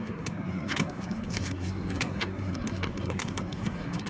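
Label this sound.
ambient noise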